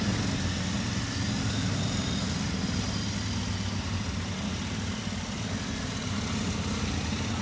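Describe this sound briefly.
Several motorcycle engines idling together in a group.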